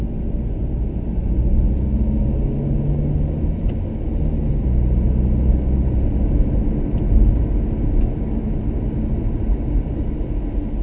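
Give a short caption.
Car driving, heard from inside the cabin: a steady low rumble of engine and road noise.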